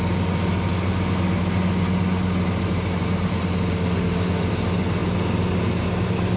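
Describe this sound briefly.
Tractor-mounted combine harvester (Balkar B525 on a New Holland 5620 tractor) running steadily under load while cutting and threshing wheat: a loud, even engine hum with the threshing machinery's whirr.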